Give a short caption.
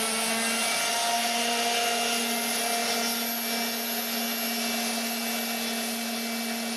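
Chicago Power Tools flex shaft grinder running at a steady speed, its diamond-coated bit drilling straight down into glass under water: an even whine with several steady tones.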